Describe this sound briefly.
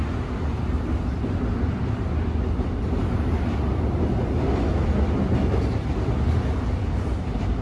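Seoul Subway Line 1 electric train pulling out past the platform screen doors.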